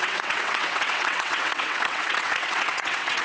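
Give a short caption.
A crowd applauding steadily, many hands clapping at once.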